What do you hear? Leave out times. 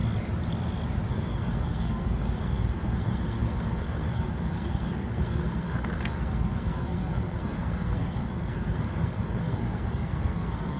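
Insect chorus: crickets chirping in steady, rapid, evenly spaced pulses at two or three different high pitches.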